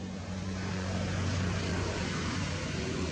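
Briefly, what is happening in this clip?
A motor engine passing close by.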